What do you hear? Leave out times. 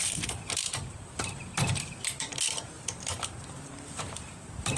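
Hand ratchet with socket and extension clicking in short, irregular runs as wheel nuts are run down on a refitted wheel.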